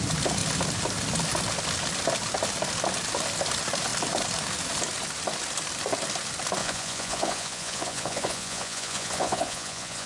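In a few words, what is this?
thunderstorm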